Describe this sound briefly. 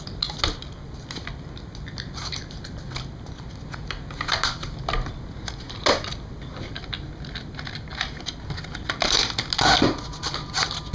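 Nerf Nite Finder spring-powered pistol being loaded, primed and fired.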